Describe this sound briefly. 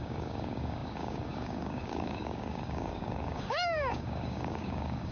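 Young kitten mewing.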